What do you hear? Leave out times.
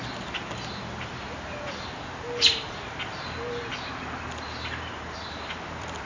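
American robins calling to a nestling about to leave the nest.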